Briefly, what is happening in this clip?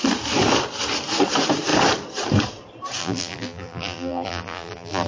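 Plastic carrier bags rustling, with knocks and bumps of handling as shopping is packed into an insulated delivery bag.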